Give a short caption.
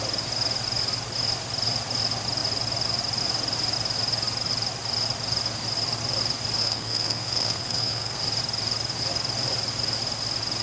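Crickets chirping: one steady high-pitched trill repeating in an even pulse, over a faint low hum.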